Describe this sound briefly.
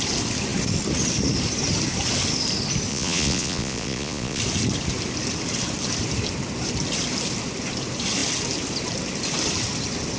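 Swimming-pool water lapping and trickling, a steady watery hiss, with wind buffeting the microphone in a low rumble.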